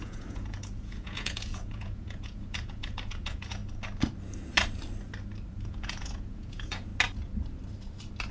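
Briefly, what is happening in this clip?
Irregular light clicks and taps of a 3D-printed plastic puzzle box being turned and pressed in the hands.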